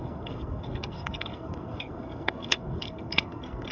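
Light clicks and clinks of a compact survival shovel's handle sections being handled and fitted together, scattered irregularly with the sharpest click a little before three seconds in, over a steady background hiss.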